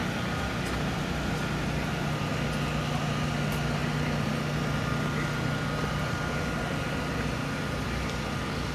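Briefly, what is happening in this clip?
Steady low mechanical hum at a constant speed, with a faint high whine above it and a few light clicks.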